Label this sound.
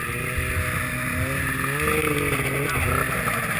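snowmobile engine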